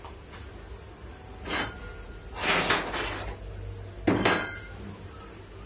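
A metal tube clanking and scraping against metal as it is worked at the bench: a sharp clank about two seconds in, a longer rattling scrape about a second later, and a last clank near the end that rings briefly.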